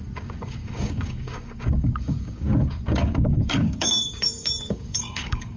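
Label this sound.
handling noise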